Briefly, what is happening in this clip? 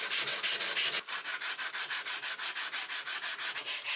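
Sandpaper on a hand sanding block rubbed back and forth over the steel hammer head.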